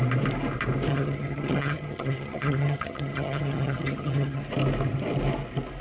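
Iceboat runners rumbling and scraping over the ice as the boat gets moving, with several sharp knocks from the hull and rigging.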